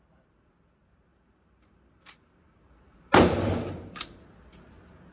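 A single loud gunshot about three seconds in, echoing off the walls of an indoor range and dying away over about half a second. A second, fainter sharp crack follows within a second. A faint click comes shortly before the shot.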